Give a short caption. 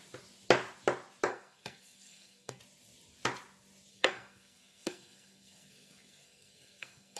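A knife tip knocking and clicking against the bottom of a round metal baking tray as it cuts down through raw layered dough, in irregular sharp clicks, several quick runs of them with short pauses between.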